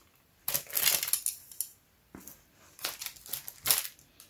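Handling sounds: a wooden folding ruler clicking as it is opened out and laid along a canvas, with rustling of the canvas's clear plastic film. Several short bursts of clicks and crinkling come in two clusters, about a second in and again around the three-second mark.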